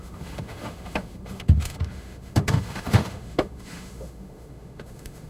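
A handful of sharp knocks and clinks, clustered in the middle, as jars and bottles are shifted around in the door shelves of an open refrigerator.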